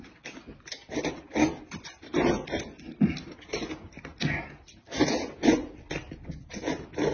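Two people slurping noodles from soup bowls and chewing, in a quick irregular string of wet slurps.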